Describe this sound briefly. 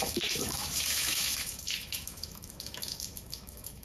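Water splashing and dripping out of a Bell & Gossett Series 100 circulator pump body as its motor and impeller assembly is pulled free, with a few sharp metal clicks.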